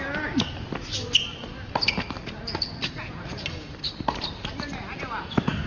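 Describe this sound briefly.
Tennis balls being struck by rackets and bouncing on a hard court: sharp pops at irregular intervals, with people talking in the background.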